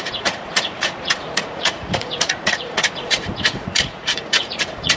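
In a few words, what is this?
clicking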